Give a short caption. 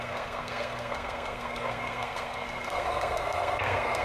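KitchenAid stand mixer running steadily, its beater working flour into a thick cookie dough.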